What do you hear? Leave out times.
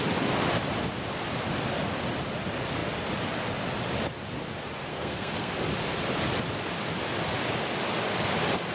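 Whitewater rapids rushing in a steady, heavy roar of churning water.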